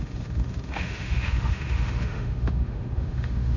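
Low rumble of wind buffeting the microphone, with a steady hiss and a couple of faint clicks.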